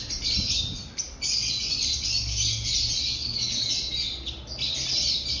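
A flock of lovebirds, Fischer's lovebirds among them, chattering with dense high-pitched chirps almost without a break, over a faint low hum.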